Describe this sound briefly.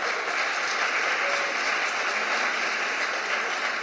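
Audience applauding.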